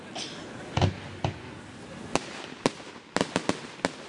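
Aerial fireworks shells bursting: a deeper, louder boom about half a second in, then single sharp bangs and a quick run of four cracks around three seconds in.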